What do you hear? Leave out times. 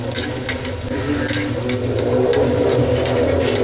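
Moong dal fritters frying in oil in a kadhai, giving faint scattered crackles and pops while a ladle stirs them, over a steady low hum.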